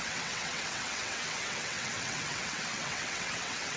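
Torrential thunderstorm rain falling in a steady, unbroken rush.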